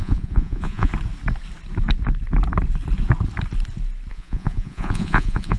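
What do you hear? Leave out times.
Sea kayak at the water's edge: small waves washing over stones, with scattered knocks and splashes from the hull and paddle, over a rumble of wind on the microphone.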